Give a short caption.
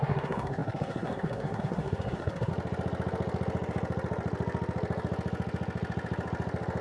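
Small Honda trail motorcycle's single-cylinder engine running steadily.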